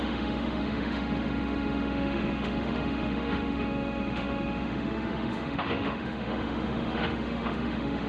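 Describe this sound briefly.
Hydraulic excavator's diesel engine running steadily, heard from inside the operator's cab as the bucket works a concrete culvert section into place, with a few scattered light knocks and clicks.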